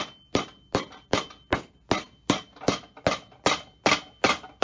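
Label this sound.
hammer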